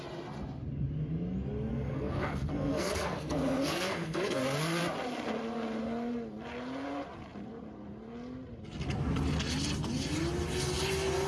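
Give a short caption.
Twin-turbo Nissan 350Z VQ35DETT V6 drifting: the engine revs up and down in repeated rising and falling sweeps over a steady haze of tyre squeal.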